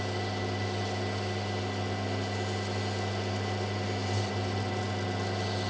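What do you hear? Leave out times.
Lapidary grinding machine running steadily with a low hum while an opal on a dop stick is held against its wet spinning wheel to grind a dome.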